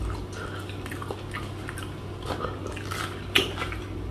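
A person chewing food, with a few soft wet mouth clicks scattered through, over a low steady hum.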